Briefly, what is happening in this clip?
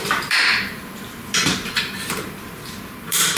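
Plastic cable ties and power-supply cables being handled and pulled tight inside a metal PC case.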